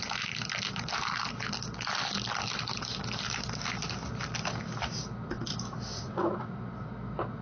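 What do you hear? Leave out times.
Thin clear plastic bag crinkling and rustling as small plastic toy parts are handled and taken out of it, with scattered light clicks of plastic pieces.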